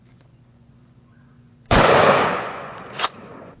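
A single shot from a 12-gauge Benelli Super Nova pump-action shotgun with a 28-inch barrel, firing 00 buckshot: one sharp report about two seconds in, its echo dying away over a second or so. A short click follows about a second later.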